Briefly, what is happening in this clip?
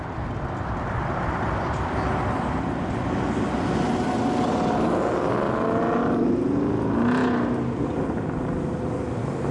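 Performance cars accelerating hard away one after another, engines and exhausts revving up with rising pitch through gear changes, over road and traffic noise.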